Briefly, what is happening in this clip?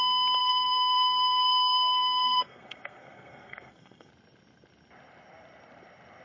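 Fire dispatch alert tone.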